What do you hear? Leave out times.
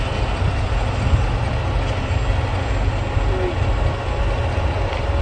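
Wind buffeting the microphone: a steady low rumble.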